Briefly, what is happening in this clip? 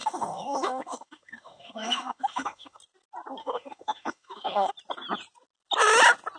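A flock of chickens clucking and calling while pecking at scattered grain.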